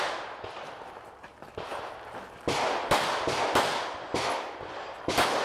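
Glock pistol shots fired one at a time, about seven in all: one, a pause of over two seconds, then a quick string of shots about half a second to a second apart. Each shot is followed by a short echo tailing off.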